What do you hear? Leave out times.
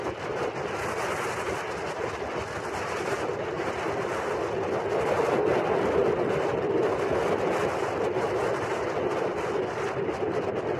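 Gale-force wind buffeting the microphone.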